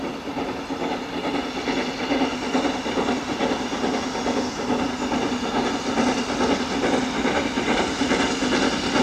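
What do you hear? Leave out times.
Austerity 0-6-0 saddle tank steam locomotive 68067 hauling a train of coaches, its exhaust beats and running gear growing steadily louder as it approaches.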